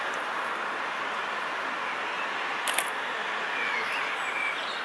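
Steam locomotive 60163 Tornado, a three-cylinder Peppercorn A1 Pacific, working hard in the distance: a steady, even rumble of exhaust with no distinct beats. A sharp click comes about three seconds in.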